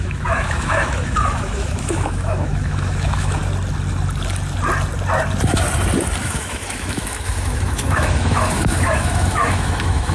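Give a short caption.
Steady low hum of a docked ferry's engines running.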